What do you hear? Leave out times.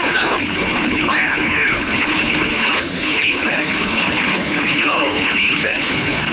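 CSX double-stack intermodal freight train's container well cars rolling past close by: a loud, steady rumble and rattle of wheels on rail with a steady low tone.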